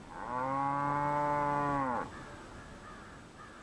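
A cow mooing: one long call of about two seconds that drops in pitch as it ends.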